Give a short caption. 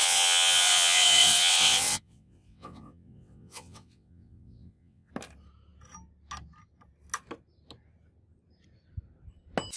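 Angle grinder grinding a steel knife blank cut from a bearing, its motor whine wavering as the disc is pressed into the metal.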